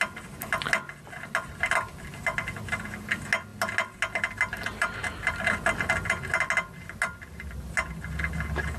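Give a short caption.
Small hand bit screwdriver turning a screw into an aluminium frame, with many quick, irregular clicks from the tool and the screw.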